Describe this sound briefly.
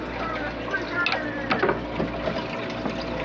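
Aquarium filter running with a steady hum and trickling water.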